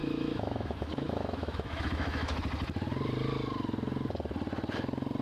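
Honda 230 dirt bike's single-cylinder four-stroke engine pulling away and riding at low speed. Its revs rise and fall once in the middle.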